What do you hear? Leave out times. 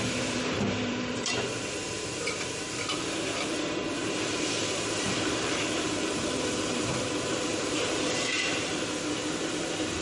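Square tube machine running steadily, a constant mechanical hum with several held tones, with a few sharp metallic knocks from steel tubes being handled.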